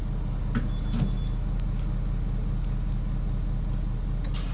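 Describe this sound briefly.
Diesel fuel being pumped through a high-flow pump nozzle into a pickup's tank.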